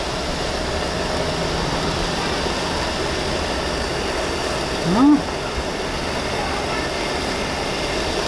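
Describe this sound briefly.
Metal pot steamer at a full boil, its water and steam giving a steady rushing hiss and rumble under the pan.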